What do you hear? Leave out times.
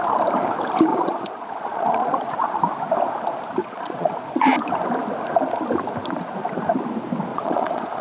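Hydrophone recording of an unidentified underwater source, played over loudspeakers: a dense, continuous run of short cawing calls with scattered sharp clicks. The sound is clearly underwater and fairly close to the hydrophones, but marine researchers consulted could not say what makes it.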